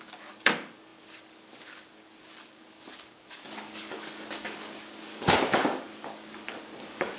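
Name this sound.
household handling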